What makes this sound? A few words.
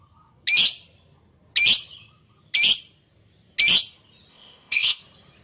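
lovebird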